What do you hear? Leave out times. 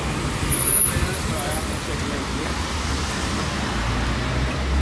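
Road traffic.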